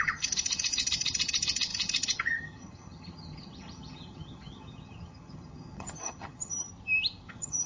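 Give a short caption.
Thrush nightingale singing.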